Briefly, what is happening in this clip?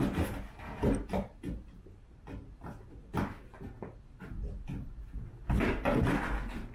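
Bengal kittens playing with a box: repeated light knocks, taps and scratchy rustling of paws and bodies against the box, coming in busy bursts with quieter stretches between.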